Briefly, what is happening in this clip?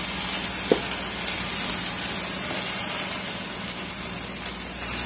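Diced potatoes frying in hot grease in a cast-iron skillet on high heat.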